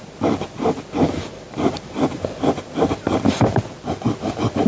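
Graphite pencil scratching lightly on paper in many short strokes while tracing an outline.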